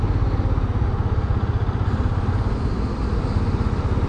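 Motorcycle engine running steadily at low revs, a fast even pulse of firing, as the bike rolls slowly forward.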